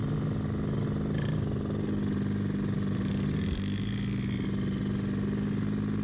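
Small 50cc engines of a kids' quad and dirt bike running at a steady, even pitch.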